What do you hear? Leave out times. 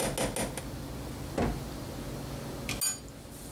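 Scattered sharp clicks and taps of a plastic Ninja blender pitcher, a spoon and a drinking glass knocking together as thick milkshake is poured out.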